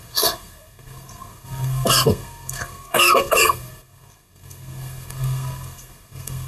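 Short coughs and throat clearing in a few brief bouts, the loudest about three seconds in, over a low steady hum.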